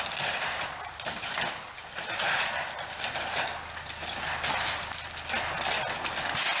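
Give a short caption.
Old wooden barn framing creaking and cracking again and again as the wall gives way.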